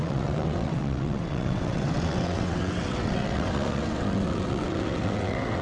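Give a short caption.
Motorcycle engine running under the rider, mixed with the steady noise of surrounding city traffic of cars and scooters.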